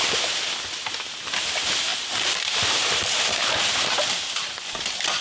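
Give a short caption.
Irregular sharp knocks and clicks, in quick runs at times, over a rustling hiss.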